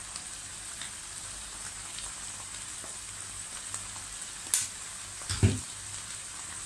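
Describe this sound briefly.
Vegetables in tomato sauce frying in a granite-coated pan over a gas flame, a steady hiss.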